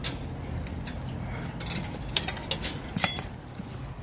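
Light, scattered metallic clinks and rattles, with a louder clatter about three seconds in.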